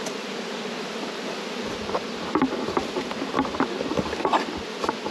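Honeybees buzzing around open hives, a steady hum, with several short, sharp, louder sounds close by from about one and a half seconds in.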